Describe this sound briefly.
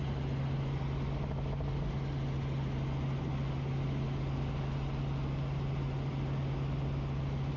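Helicopter in steady cruise flight, heard from inside the cabin: a constant drone of rotor and engine with a strong, unchanging low hum.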